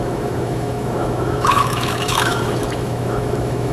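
Orange liqueur poured from a bottle into a metal jigger over a cocktail shaker: a faint trickle of liquid, with a brief louder splash and clink a little under two seconds in.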